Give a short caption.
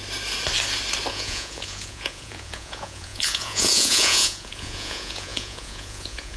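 Close-up mouth sounds of chewing a soft chocolate-covered sponge cake, with small wet clicks.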